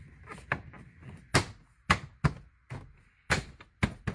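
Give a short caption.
Sharp plastic clicks and knocks from a VW Touareg's dashboard end trim panel being worked by hand.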